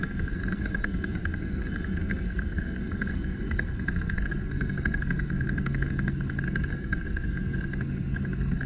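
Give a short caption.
Boeing 767-300ER cabin noise in flight at a window seat by the engine: a steady rush of engine and airflow noise.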